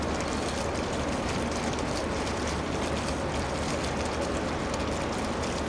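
Steady, even background noise with a constant low hum: the ambient sound of the event venue.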